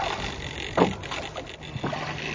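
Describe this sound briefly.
Irregular light knocks and clicks of trolling tackle, the lines and baits, being wound up and stowed in a wooden tackle box in a small boat, over a steady low hum.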